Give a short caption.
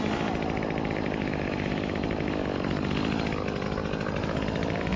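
Small two-stroke chainsaw revved in a few quick blips.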